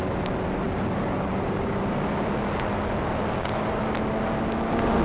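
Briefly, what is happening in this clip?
BMW sport motorcycle at speed.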